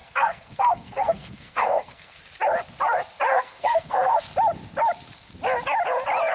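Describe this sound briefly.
A pack of beagles baying while running a rabbit's scent.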